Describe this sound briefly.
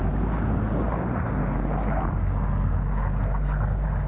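Short-wheelbase Suzuki Escudo SUV driving through snow, its engine revving up and down under load while the tyres churn the snow.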